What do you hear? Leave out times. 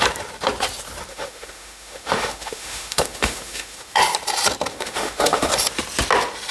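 Hands handling small metal and plastic scooter parts around the carburettor and its fittings: irregular clicks, taps and light rubbing.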